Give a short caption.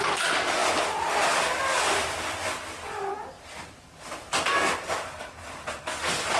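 Kittens pouncing on and tugging at a pile of toilet paper, the paper rustling and crinkling in repeated bursts.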